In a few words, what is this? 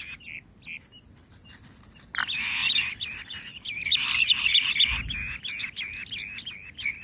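bird chicks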